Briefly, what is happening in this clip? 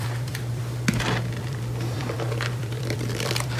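Soap-soaked sponge squeezed and pressed in foamy water: faint wet squishes and crackling foam.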